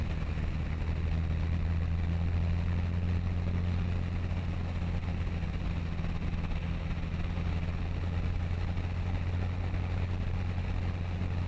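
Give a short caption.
Vehicle engine running steadily, heard from inside the cab, while the vehicle drives through deep floodwater, with the hiss of water spraying against the body.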